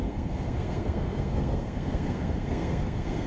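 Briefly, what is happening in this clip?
Loud, steady wind rumble and road noise on the microphone of a camera riding along a street on a moving vehicle.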